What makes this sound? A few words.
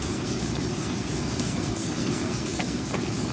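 blood pressure cuff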